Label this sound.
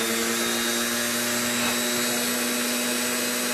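rotary tool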